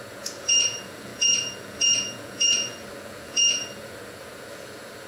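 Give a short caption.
Touch-control panel of an electric glass-ceramic hob beeping at each finger press as a setting is entered: seven short, high two-tone beeps at uneven intervals.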